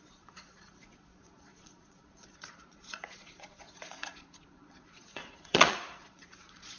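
Small cardboard accessory box being handled and slid open, with soft scuffs and light taps, then one sharp knock about five and a half seconds in as a piece of the box is put down on the desk.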